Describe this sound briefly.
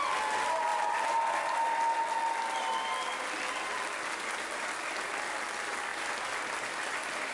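Large audience applauding.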